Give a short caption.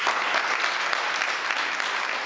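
Audience applauding.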